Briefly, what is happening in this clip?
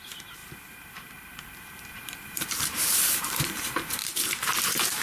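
Masking tape being pulled off its roll with a crackling rip, scissor snips cutting it, and paper envelopes rustling as they are handled and pressed down.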